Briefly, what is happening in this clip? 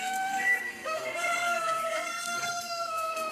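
Rooster crowing: a long crow in two parts.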